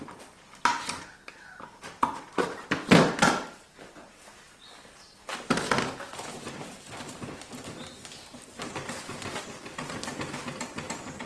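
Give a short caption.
Hands working a sideskirt set in fibreglass on a workbench.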